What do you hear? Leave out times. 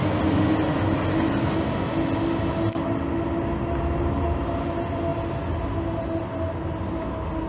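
Green Basel low-floor tram (Bombardier Flexity) passing close by: the whine of its electric traction drive glides upward in pitch and holds, over the rumble of steel wheels on the rails, with a high steady whistle above.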